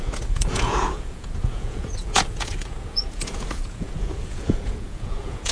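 A few sharp metallic clinks and knocks of a steel safety chain and steel staple footholds being handled while scrambling up rock, over a low steady rumble.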